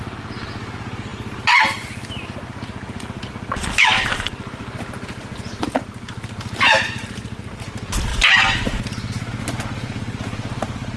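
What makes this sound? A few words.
animal call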